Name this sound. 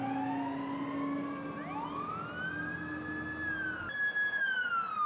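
siren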